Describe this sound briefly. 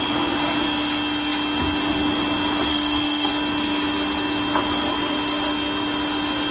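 Small electric pressure washer running steadily with a constant motor hum and whine, its water jet spraying against a plastic wheelie bin.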